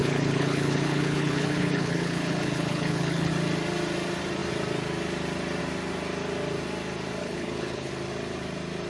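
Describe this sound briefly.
Riding lawn mower engine running steadily as the mower drives past towing a sprayer.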